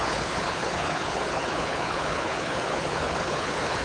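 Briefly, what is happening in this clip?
Tunnel car wash running: spinning wash brushes and water spray scrubbing a car on the conveyor, a steady rushing noise with a faint steady machine hum beneath it.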